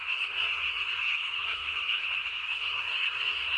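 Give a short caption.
Dense, unbroken chorus of many Japanese tree frogs calling all at once, the individual croaks merged into one steady, tremendous din at the height of the night's calling.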